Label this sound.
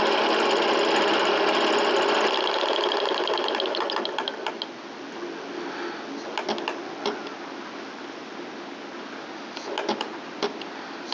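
Stirling engine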